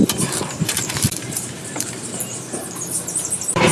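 Metal tape-measure blade and marker pen handled against a pine board: a few sharp clicks and light ticking. Near the end a louder sound with a steady pitch begins.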